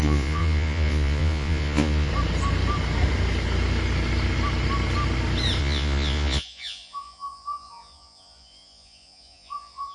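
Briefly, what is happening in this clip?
Birds calling in quiet forest.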